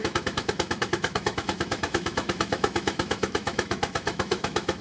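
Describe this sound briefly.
Baker Uniflow steam traction engine working hard under load on a Prony brake dynamometer.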